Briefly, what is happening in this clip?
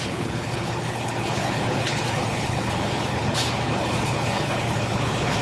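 Steady low drone of a fishing trawler's engine and deck machinery, with a few short knocks.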